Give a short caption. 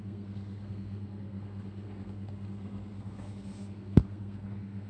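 Kittens play-fighting on a bedsheet: faint scuffling and soft rustles of fur and paws on fabric over a steady low electrical hum.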